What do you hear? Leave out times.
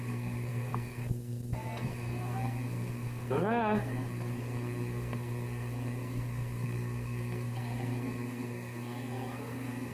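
Steady low electrical hum on an old home-video recording.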